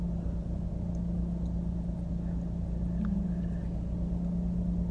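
Steady hum of a car heard from inside the cabin, the engine running with a constant low drone.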